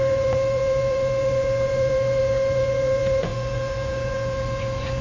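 Inkjet printer carriage's DC motor buzzing on pulse-width-modulated drive: a steady high whine with a low hum under it and a few faint clicks. About three and a half seconds in there is a click, and the buzz goes on quieter after it.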